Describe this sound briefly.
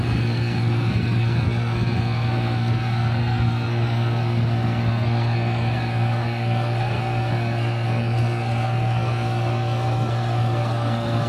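Small 18 hp outboard motor on the towing boat running at a steady cruising speed, a constant hum, with wind and water rushing past.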